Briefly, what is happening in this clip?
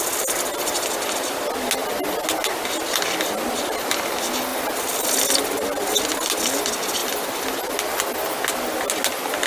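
Marker pen drawing on an inflated latex 260Q modelling balloon: many faint taps and clicks of the felt tip on the rubber, with a few brief scratchy bursts of pen and hand rubbing the taut latex.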